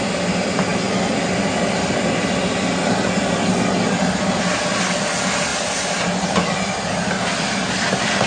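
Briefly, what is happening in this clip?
Bissell Pet Hair Eraser handheld vacuum running steadily while its crevice tool sucks out an empty plastic shop vac canister, with a few sharp knocks as the tool hits the bin.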